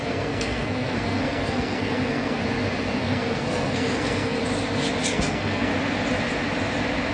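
Many cooling fans on rows of heatsink units running together, a steady whirring hum with a few low droning tones. A few faint light ticks come in around the middle.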